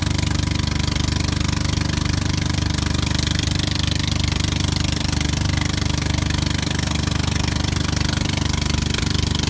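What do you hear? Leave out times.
The tow boat's engine runs steadily under load while pulling a banana boat, with a steady hiss of wind and water over it.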